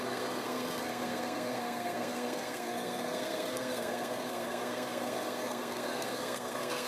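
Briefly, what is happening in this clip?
Stihl petrol vacuum shredder's two-stroke engine running steadily as its nozzle sucks at the sand.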